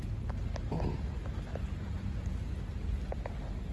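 Light rain falling outdoors, with scattered drops ticking on wet surfaces over a steady low rumble.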